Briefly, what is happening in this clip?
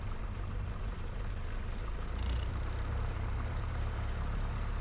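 Single-engine light aircraft's piston engine and propeller running at low taxi power, heard from inside the cockpit as a steady low drone.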